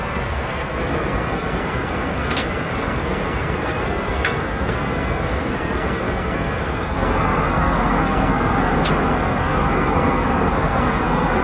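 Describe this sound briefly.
Steady rushing cabin noise of an Airbus A320 in flight: airflow and engine drone.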